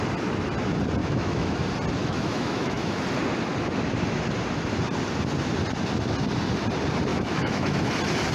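Gulf of Mexico surf rolling in and breaking against large rock blocks, with wind buffeting the microphone. Near the end a wave crashes against the rocks with a louder, hissing splash.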